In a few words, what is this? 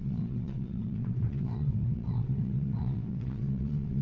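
train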